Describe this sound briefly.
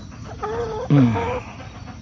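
Chickens clucking and calling, with two louder calls.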